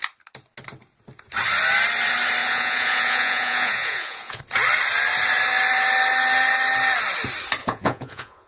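Bosch cordless drill/driver unscrewing the housing screws of a rotary hammer: two runs of about two and a half seconds each, the motor spinning up, running steadily, then winding down, with light clicks of handling before and after.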